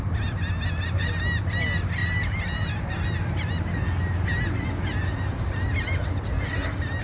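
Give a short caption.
A large flock of waterbirds calling without a break, many short honking and squawking calls overlapping, over a steady low rumble.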